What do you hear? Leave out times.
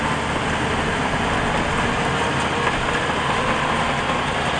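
Diesel engines of a Shantui DH17C2 bulldozer and a Shacman dump truck running steadily as they work.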